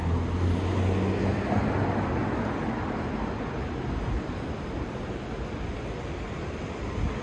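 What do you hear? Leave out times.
Steady city street traffic noise, with a car passing close by.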